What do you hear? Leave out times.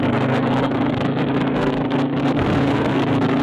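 Motorcycle engine running steadily at cruising speed, heard from on board the riding bike.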